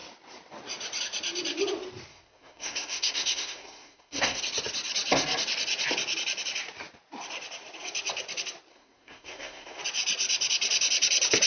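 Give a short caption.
Felt-tip marker rubbing back and forth on paper while colouring in.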